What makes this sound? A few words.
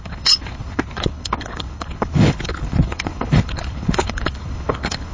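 air blow gun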